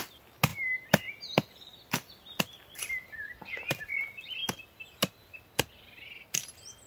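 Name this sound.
hatchet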